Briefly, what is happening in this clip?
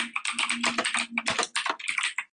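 Typing on a computer keyboard.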